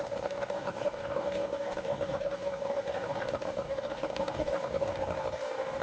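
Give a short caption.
1991 Evinrude 3 hp twin two-stroke outboard motor running steadily, its propeller churning the water of a test tub.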